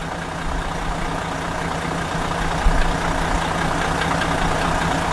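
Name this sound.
engine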